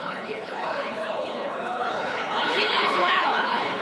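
An audience talking over one another, a hubbub of many overlapping voices that grows louder as it goes.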